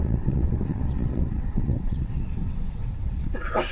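Low, uneven rumble of a slowly moving car with wind at the window, easing off gradually. A brief, higher-pitched sound comes just before the end.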